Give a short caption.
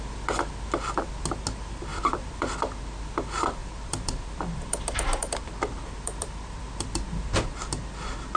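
Buttons of a Logitech Portable TrackMan handheld trackball clicking.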